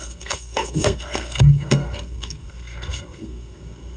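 Rider-Waite tarot cards being drawn from the deck and laid down on a cloth-covered table: a quick series of soft snaps and taps of card stock in the first two seconds, then quiet handling.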